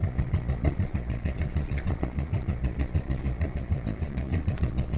diver doing something like chopping on a small, but loud, rattling boat, construction work near by
Rovinj, Croatia, 29 December